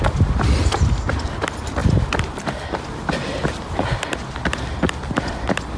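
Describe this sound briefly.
A runner's footsteps on a paved path, picked up by a phone carried in her hand.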